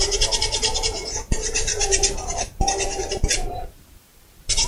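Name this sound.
toothbrush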